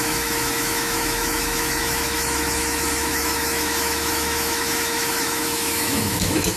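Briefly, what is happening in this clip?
Hot air gun blowing steadily, a constant whine from its fan over rushing air, heating a phone's glued back cover to soften the adhesive.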